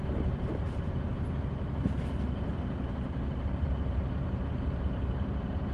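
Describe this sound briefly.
Mitsubishi Fuso Aerostar bus's six-cylinder turbo diesel heard from on board, idling steadily.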